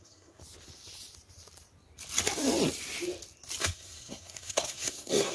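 Brown honeycomb kraft-paper packing wrap being pulled apart and crumpled by hand, in a few rustling, tearing bursts that start about one and a half seconds in.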